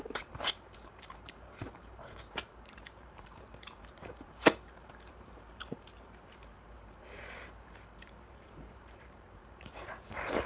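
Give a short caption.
Close-miked eating sounds of a person chewing mutton curry: irregular wet clicks and smacks of mouth and lips.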